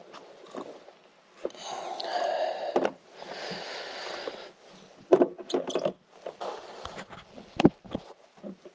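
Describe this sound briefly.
Handling noises on a boat deck: rustling and scraping in bursts, with a string of sharp knocks against the hull.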